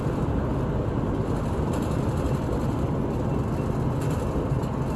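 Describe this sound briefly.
Shimabara Railway route bus under way, heard from inside the cabin: a steady drone of engine and road noise, with a few brief knocks or rattles.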